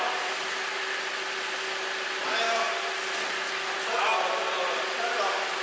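Men's voices talking in short bursts, twice, over a steady low hum and room noise.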